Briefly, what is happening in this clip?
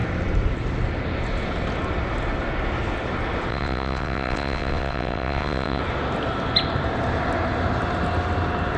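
Steady low hum of a boat motor as the boat moves slowly.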